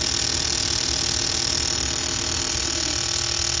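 Injector flushing stand running with the Lexus LX 570's fuel injectors pulsing cleaning fluid into graduated cylinders: a steady mechanical hiss and buzz, near the end of the flushing cycle.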